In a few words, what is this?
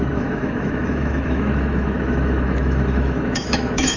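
spoon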